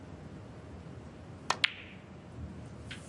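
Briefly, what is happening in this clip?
A snooker shot.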